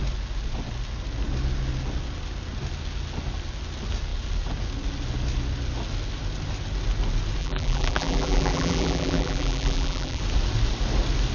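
Heavy rain falling on a car's roof and windshield, heard from inside the cabin over the steady low rumble of the car driving on a wet road. About eight seconds in, a louder rushing swell rises for a second or so.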